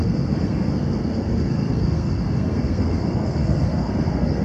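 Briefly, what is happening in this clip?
Steady, continuous high-pitched insect chorus over a low background rumble.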